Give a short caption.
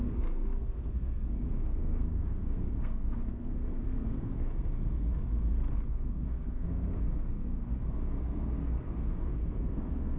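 Car driving: a steady low rumble of engine and road noise.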